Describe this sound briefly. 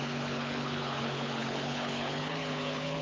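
Supercharged engine of a two-wheel-drive pulling truck running hard under load as it drags a weight-transfer sled.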